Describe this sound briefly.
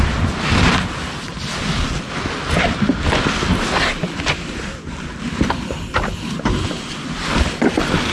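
Clothing rustling against a body-worn camera, with scattered small clicks and knocks, as a fishing rod is handled and a sardine bait is put on a hook.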